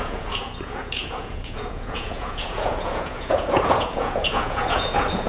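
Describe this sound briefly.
Several dogs playing rough together: scuffling and scrabbling of paws on the floor, with short whines and yips.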